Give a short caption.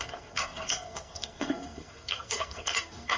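Metal spoons clicking and scraping against ceramic plates of soft khichuri as two people eat.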